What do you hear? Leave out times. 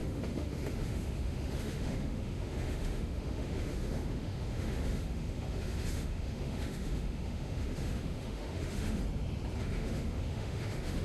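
Container freight train passing close by.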